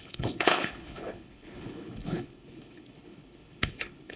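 Small sharp clicks and taps of a tool and hard plastic, with handling rustle, as the pins holding the stock wire connector are worked out of a Roomba wheel module's plastic housing. Several clicks come in the first second, and two more near the end.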